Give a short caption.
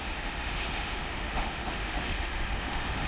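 2TE116U twin-section diesel locomotive hauling a freight train, its diesel engine noise growing steadily louder as it approaches and passes.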